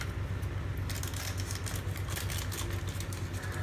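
Cumin seeds crackling as they dry-roast in a hot kadai, with small irregular ticks throughout, over a steady low hum.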